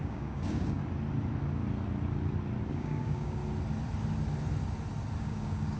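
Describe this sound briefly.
Engine of a Peterbilt 520 front-loader garbage truck with a Heil DuraPack Freedom body running.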